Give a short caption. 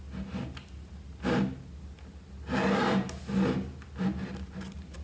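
Small magnetic balls clicking and rubbing against one another as a slab of them is pressed and shifted onto a block of more balls.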